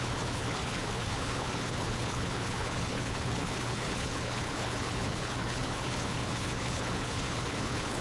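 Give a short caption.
Steady rain falling, an even hiss with scattered faint ticks.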